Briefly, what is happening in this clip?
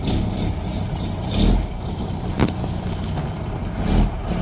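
Large vehicle's engine running steadily as it manoeuvres slowly.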